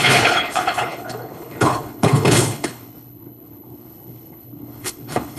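Metal cookware being handled: pots and utensils knock and clatter, loudest at the start and again about two and a half seconds in, then a couple of light clicks near the end.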